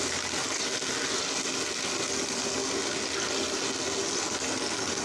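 Onion, ginger, garlic and tomato paste sizzling steadily in hot mustard oil in a pan while a spatula stirs it, the paste being fried down until the oil separates.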